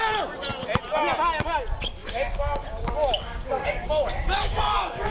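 A basketball bouncing on a hard court at intervals, amid players' shouts and calls.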